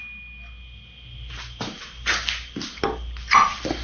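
A few short, irregular rustles and light knocks of someone moving about and handling things at a steel workbench: clothing rustling and footsteps, with a faint steady high tone in the background.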